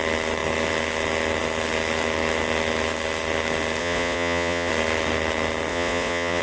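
AC TIG welding arc on aluminium, running steadily with a hiss, then cutting off suddenly near the end as the arc is broken.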